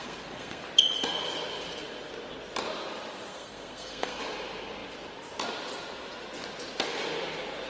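Tennis ball bouncing on an indoor hard court in a few faint, sharp knocks roughly every second and a half, each echoing in the large hall. The loudest comes about half a second in, with a brief high squeak.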